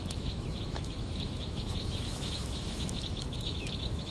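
A flock of small birds twittering faintly, many short high chirps overlapping, as they gather together to migrate south.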